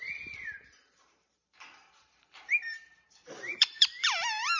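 Pet ring-necked parakeet calling and whistling: a short falling call, then a warbling whistle, a brief chirp with a held note, and near the end a long, loud call that wavers in pitch.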